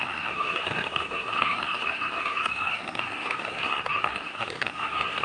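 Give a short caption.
Steady night rain, a dense crackle of drops, over a continuous high-pitched chorus of calling frogs.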